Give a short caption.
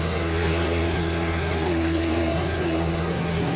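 John Deere 1025R compact tractor's three-cylinder diesel engine running steadily while working a loader.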